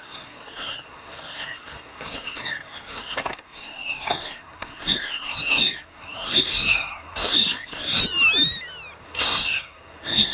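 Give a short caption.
A litter of young kittens mewing.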